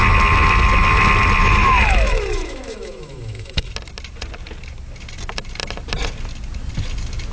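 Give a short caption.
A remote-control plane's motor and propeller whine steadily, heard through the camera mounted on the plane, over a heavy low rumble.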